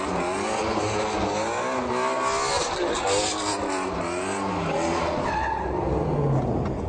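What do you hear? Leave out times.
Ford Shelby GT350's 5.2-litre flat-plane-crank Voodoo V8 revving up and down hard during burnout donuts, with tyres squealing and skidding.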